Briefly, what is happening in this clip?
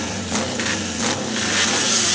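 Classic racing motorcycle engines running and revving, their pitch rising and falling again and again as the throttle is opened and closed.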